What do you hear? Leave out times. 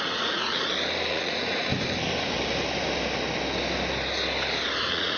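Handheld gas blowtorch burning with a steady rushing hiss as its flame is played on a tennis ball.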